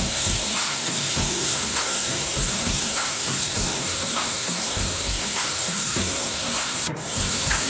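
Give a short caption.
Sliced onions and chopped ginger sizzling in oil in a nonstick frying pan, while a slotted spatula stirs them with sharp clicks and scrapes against the pan.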